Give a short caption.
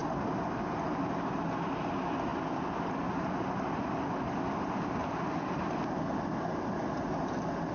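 Heavy vehicles on a snow-covered road.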